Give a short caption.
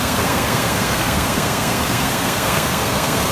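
Brown floodwater of the James River gushing through a gap in a stone wall, a bright steady hiss.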